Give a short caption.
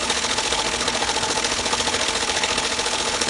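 Multi-needle commercial embroidery machine stitching a design into a knit beanie, running at a steady, even speed.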